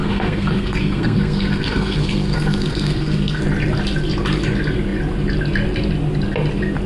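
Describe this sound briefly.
Curdled milk poured into a cloth-lined sieve, the whey splashing and trickling through into a bowl below.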